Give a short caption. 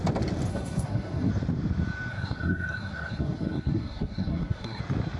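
Wind buffeting the microphone during a glider winch launch: a gusty low rumble.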